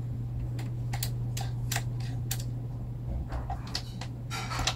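Scattered faint clicks and ticks of a small Allen key and screw being handled and turned by hand, with a few quicker clicks near the end, over a low steady hum.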